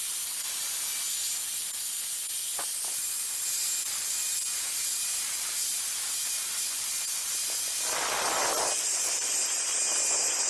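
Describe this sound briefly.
Milwaukee angle grinder with a diamond blade grinding away the edge of a circular cut-out in porcelain tile, a steady high-pitched hiss.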